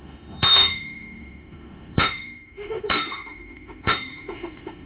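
A hammer striking a red-hot iron bar on a blacksmith's anvil four times, at uneven intervals. Each blow is a sharp metallic clang that rings on briefly.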